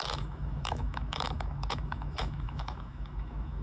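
Handling noise close to a phone's microphone: several short crackly clicks and rustles in the first half, the loudest about a quarter second in, over a faint steady hum.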